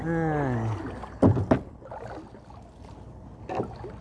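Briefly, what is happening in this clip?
Kayak on the water.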